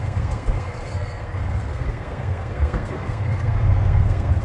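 Low rumble of a fishing boat's engine running, with wind on the microphone; it grows a little louder near the end.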